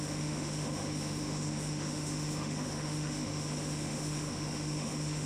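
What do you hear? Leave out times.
Aquarium pump running: a steady electrical hum with a constant wash of moving water.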